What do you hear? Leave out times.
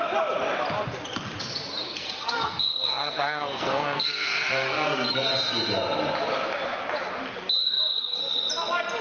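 Voices of the crowd and players echoing in a high school gym during live basketball play, with the ball being dribbled on the hardwood floor.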